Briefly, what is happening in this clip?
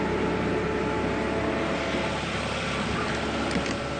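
Hyundai Porter II truck engine idling steadily, with a couple of faint clicks.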